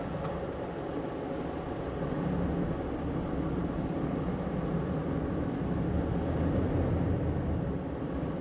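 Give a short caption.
Toyota 4Runner's engine running steadily at low revs as the truck crawls slowly over rock ledges.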